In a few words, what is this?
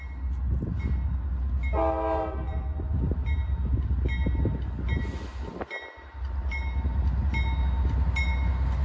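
freight train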